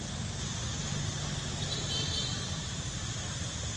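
Steady outdoor background noise: a constant low rumble with an even hiss, and a faint, brief high chirp about two seconds in.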